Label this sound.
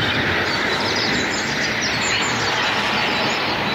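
outdoor ambience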